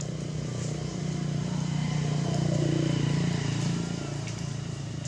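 A motor engine's steady low hum that grows louder through the middle and fades again toward the end, like a vehicle passing.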